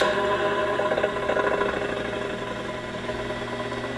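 Playback of a whoopee-cushion 'scream' recorded inside a vacuum chamber: a buzzy, fart-like tone that starts abruptly and slowly fades away. It is audible because the last breath of air in the cushion carries the sound out of the chamber.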